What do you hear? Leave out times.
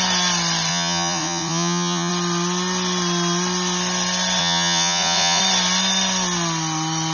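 Two-stroke chainsaw running loud at full throttle, cutting into a resin-rich fatwood stump.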